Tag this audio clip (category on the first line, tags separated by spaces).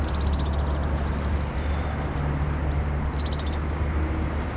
Sound effects > Animals
2025 bird Dare2025-05 H2n Mono morning rivesaltes